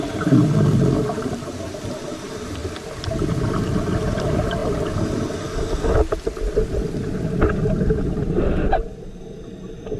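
Underwater audio of a scuba dive: a rough, gurgling rumble of exhaled regulator bubbles and water moving around the camera, with scattered small clicks. The rumble drops off about eight and a half seconds in.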